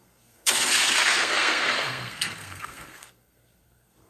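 Hand grenade exploding: a sudden blast about a second in, then a rushing noise that fades over two to three seconds, with a couple of short cracks as it dies away.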